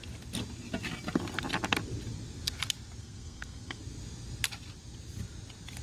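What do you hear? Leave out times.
Hand cutters snipping the plastic packaging off a new circular saw blade, with the metal blade being handled.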